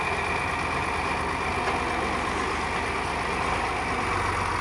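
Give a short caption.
John Deere 4020 tractor's six-cylinder engine running steadily while working the front loader.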